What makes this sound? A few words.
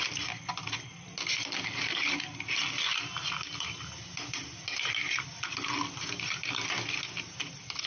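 spoon stirring pot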